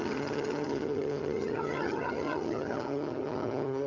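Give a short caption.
A motor vehicle engine running close by, its pitch slowly rising and falling, with voices in the background.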